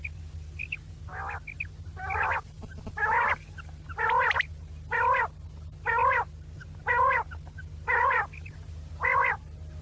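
Quail (batair) calling: short calls repeated about once a second, faint at first and louder from about three and a half seconds in, over a steady low hum.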